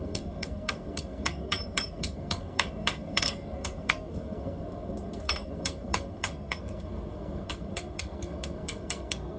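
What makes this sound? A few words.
hammer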